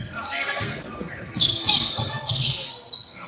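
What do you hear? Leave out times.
A basketball being dribbled on a hardwood gym floor, a few separate thuds that echo in the large hall.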